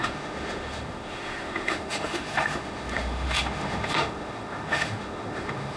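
A sheet of paper being folded and creased by hand, giving faint, scattered crinkles and crackles, the sharpest about two-thirds of the way through.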